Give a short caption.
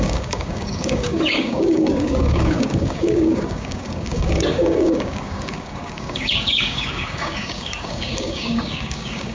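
A flock of budgerigars feeding together: short bursts of high chirping and chatter over a lower, repeated pulsing call, with scattered sharp clicks and a few low thumps.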